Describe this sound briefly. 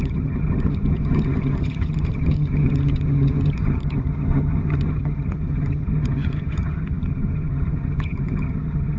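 Mountain bike being ridden, heard through a handlebar-mounted camera: a loud, steady low rumble of tyres on the path and wind on the microphone, with some rattling.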